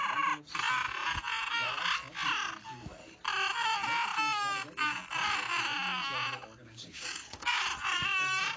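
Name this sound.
voice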